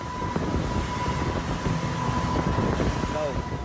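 Speedboat running at speed: a steady rush of engine, wind and water noise.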